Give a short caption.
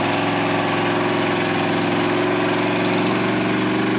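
Engine of a lifted Chevrolet mud truck on big tyres pulling through a mud bog, held at a steady, loud pitch under load as the tyres churn.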